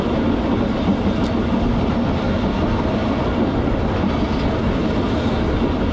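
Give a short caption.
Manx Electric Railway vintage electric tramcar running along its narrow-gauge line, heard from aboard as a steady noise of wheels on rail.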